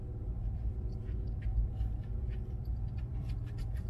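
Low, steady rumble of a vehicle driving slowly, heard from inside the cabin, with faint scattered ticks and clicks over it.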